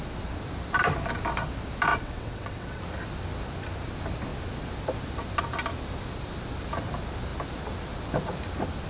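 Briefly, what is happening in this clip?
Scattered metal clinks and clicks of a wrench and pliers on a nut and threaded metal axle.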